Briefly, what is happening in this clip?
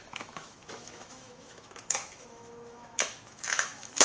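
A Yu-Gi-Oh structure deck's cardboard box and wrapping being torn open and handled.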